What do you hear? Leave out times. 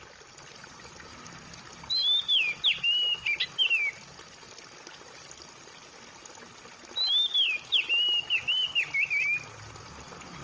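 Water trickling steadily.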